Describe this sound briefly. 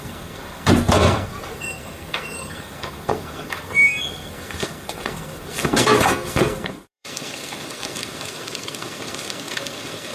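Front-loading washing machine being loaded.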